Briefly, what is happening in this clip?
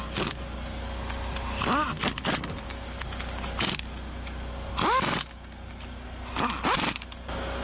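Air impact wrench spinning up and hammering the planetary cover bolts tight on a Cat 740 rock truck's wheel end. It comes in about nine short bursts, each rising in pitch as it spins up, over a steady low hum.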